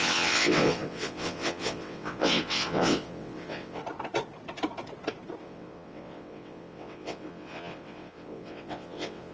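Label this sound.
cordless drill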